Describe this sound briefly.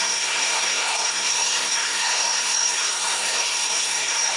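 Handheld rotary carving tool with a cone-shaped burr grinding wood: a steady high whine with a lower tone that wavers a little, over the rough rasp of the burr cutting.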